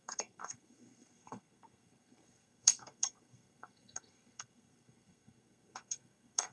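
Irregular clicks and key taps at a computer mouse and keyboard, short single clicks, the loudest about two and a half seconds in and again near the end.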